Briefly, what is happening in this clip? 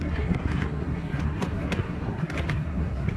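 Wind rumbling on the microphone, with scattered small clicks and splashes of water lapping against a boat's hull.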